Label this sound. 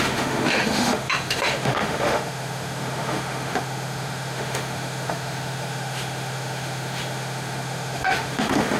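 washing up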